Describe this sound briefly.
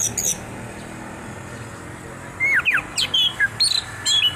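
Caged orange-headed thrush (anis kembang) singing.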